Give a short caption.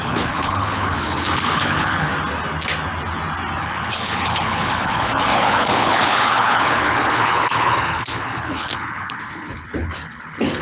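Steady background noise and the rustle of a hand-held phone carried at walking pace.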